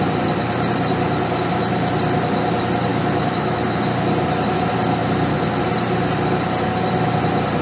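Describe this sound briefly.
Metal lathe running, turning a small part held in a 5C collet with a carbide insert tool: a steady machine hum with a constant whine.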